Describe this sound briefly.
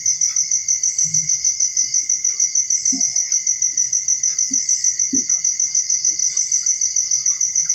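A cricket chirping steadily in rapid, even pulses, with faint scratches of a marker drawing on a whiteboard.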